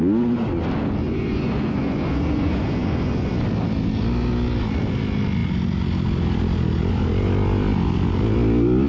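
2018 Honda CRF250R's single-cylinder four-stroke engine revving under throttle, its pitch falling and climbing again about half a second in and near the end, steadier in between.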